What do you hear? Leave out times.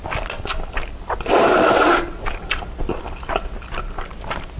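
A person slurping chewy cold jjolmyeon noodles, close-miked.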